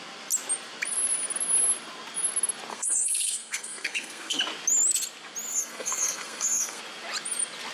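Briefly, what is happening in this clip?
High-pitched animal calls over faint clicks and leaf rustling.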